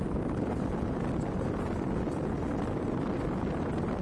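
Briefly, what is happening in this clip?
Steady rush of wind and road noise from a moving vehicle, recorded at its open window.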